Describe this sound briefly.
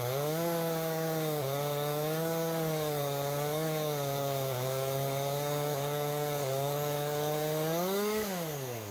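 Husqvarna 460 Rancher two-stroke chainsaw ripping a cedar log lengthwise in an Alaskan chainsaw mill, running hard under load, its pitch wavering as it works through the cut.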